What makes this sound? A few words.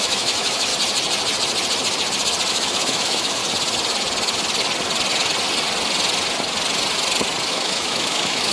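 firework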